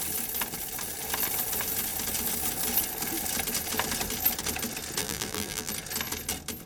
langenfeld, im schaufsfeld, sparkasse - langenfeld, sparkasse, geld zählen 02
geldzählmaschine, direktmikrophonierung
Vorgang 02
soundmap nrw - sound in public spaces - in & outdoor nearfield recordings